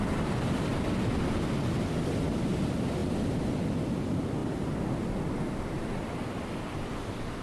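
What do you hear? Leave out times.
Ocean surf breaking on the beach.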